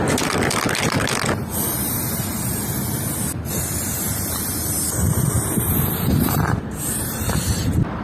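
Aerosol spray-paint cans: about half a second in, a can is shaken and its mixing ball rattles rapidly for about a second. Then paint hisses out of the nozzle in long steady spells, with a couple of short breaks.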